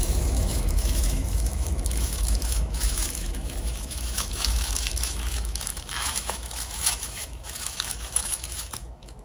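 Thin clear wrapping crinkling and tearing as it is worked off a small padlock by hand: quick, irregular rustles and crackles that thin out near the end.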